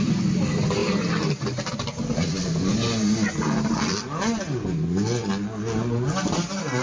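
Rally car engine revving hard, its pitch rising and dropping again and again with gear changes and throttle blips, with quick sharp rises and falls in the second half.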